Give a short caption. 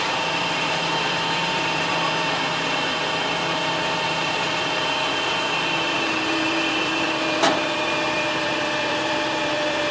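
Rollback tow truck's engine running while the hydraulic tilt bed is worked from its side controls.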